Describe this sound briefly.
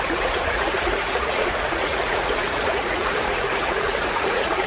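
A woodland stream flowing, a steady, unbroken rush of running water.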